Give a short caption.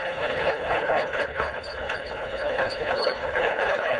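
In-car sound of a dirt-track race car: the engine running amid heavy rattling and clattering of the car's body and cage.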